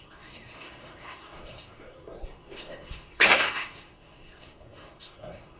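Tap water running and splashing as vegetables are washed in a plastic basket, with scattered small knocks and a brief, louder burst of water noise about three seconds in.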